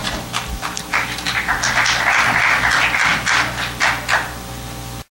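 Small audience applauding: scattered hand claps that quickly build to a fuller patter, then thin out and cut off suddenly near the end.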